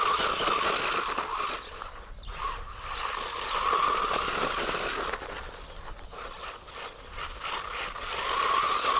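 WLToys 144001 1/14 RC buggy's brushed electric motor and drivetrain whining as it is driven on dirt, the whine swelling and fading with the throttle and dipping briefly twice.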